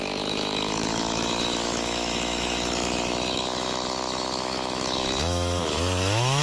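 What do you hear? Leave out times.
Stihl chainsaw cutting through the trunk of an anjili tree.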